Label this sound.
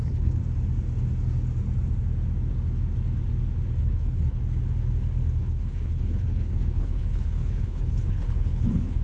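motor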